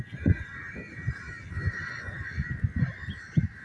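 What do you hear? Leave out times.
Francolins calling.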